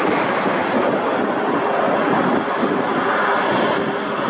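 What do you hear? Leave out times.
Airport outdoor ambience.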